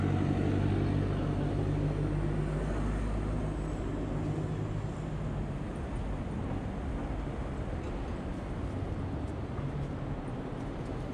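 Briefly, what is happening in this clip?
City street traffic: a steady hum of passing vehicles.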